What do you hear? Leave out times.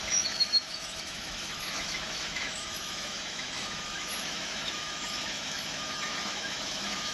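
Diesel engines of a Cat crawler bulldozer and a road roller running steadily at work, with a few sharp knocks.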